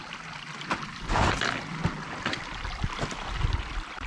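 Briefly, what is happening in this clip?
Small mountain stream running steadily.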